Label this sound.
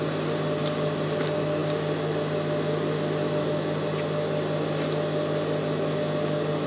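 electrical hum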